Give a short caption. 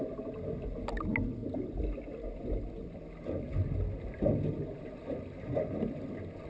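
Muffled underwater water noise heard through an action camera's waterproof housing.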